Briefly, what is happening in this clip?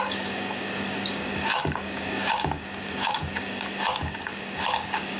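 Kitchen knife dicing radishes on a wooden cutting board: irregular crisp taps as the blade cuts through the radish and meets the wood, with a faint steady hum underneath.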